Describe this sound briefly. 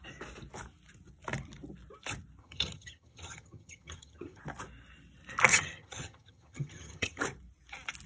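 Slime being squeezed and pressed into a small plastic cup by gloved fingers, making irregular wet crackles and pops.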